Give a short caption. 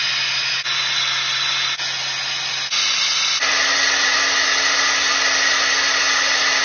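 Heat gun blowing hot air steadily onto a battery's BMS board, with a steady motor hum under the rush of air, heating the board's bimetallic switch to trip its over-temperature cutoff.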